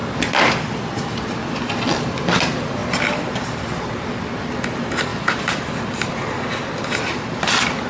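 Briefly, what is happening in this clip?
Hands handling and pressing a self-adhesive vinyl sheet onto the edge of a board: scattered light clicks and crinkles.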